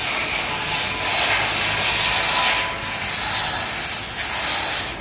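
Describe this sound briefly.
Manual chain hoist (chain block) being hauled by hand to lift a steel column, its chain running through the block with a steady rasping rattle.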